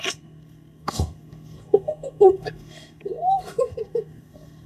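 A small tabby kitten giving a string of short, squeaky mews and chirps, some rising and falling in pitch, starting about one and a half seconds in. A soft knock comes just before them.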